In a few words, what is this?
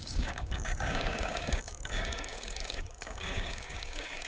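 fishing reel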